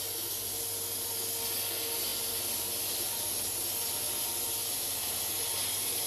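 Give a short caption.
A machine running steadily: an even, high hiss over a constant hum.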